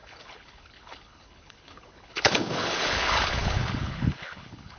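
Splashing in a river: a sudden loud splash about halfway through, then about two seconds of churning, thrashing water that stops abruptly.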